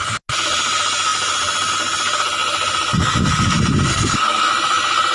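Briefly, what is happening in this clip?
Compressed-air spray gun hissing steadily as it sprays colour-matching finish.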